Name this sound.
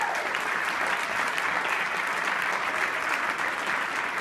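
applause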